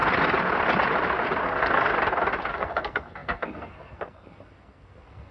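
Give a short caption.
Single-engine monoplane's radial engine and propeller running as the plane taxis on grass, a loud even drone.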